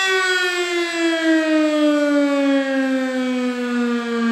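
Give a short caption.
Civil-defence siren on a fire-station roof sounding the 'Alarm' signal of a civil-protection test: a rising and falling wail.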